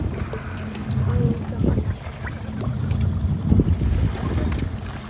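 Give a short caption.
Wind buffeting the microphone and water lapping at a small boat's hull, making a low, uneven rumble.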